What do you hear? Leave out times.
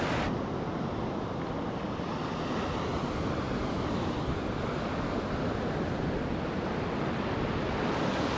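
Ocean surf washing through the shallows around a wader's legs: a steady rushing of breaking water and foam.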